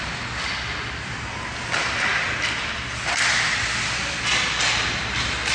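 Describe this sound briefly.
Irregular thuds and sharp slaps over a steady background hum.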